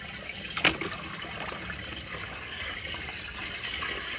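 Water swirling steadily down a whirlpool vortex, with one sharp splash about half a second in as a diecast toy car drops into the water.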